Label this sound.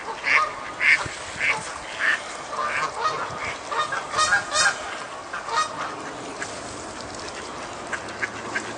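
goose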